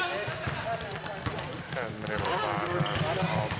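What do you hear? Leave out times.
Basketball game sounds on a hardwood court in a large hall: sneakers squeaking, the ball bouncing, and players and coaches calling out.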